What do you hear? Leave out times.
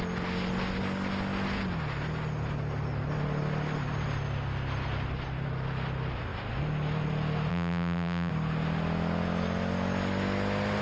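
Vehicle engine running under load with road noise.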